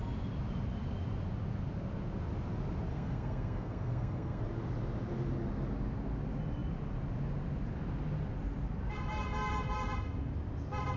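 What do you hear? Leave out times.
Steady street-traffic rumble.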